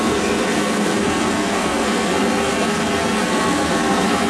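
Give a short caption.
Homemade venturi propane-butane burner running with a steady gas-flame roar.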